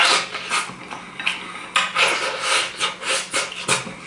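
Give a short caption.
Close-up eating sounds: lips smacking and sucking as meat is pulled off a chicken bone, with wet chewing, a run of short, sharp smacks and clicks.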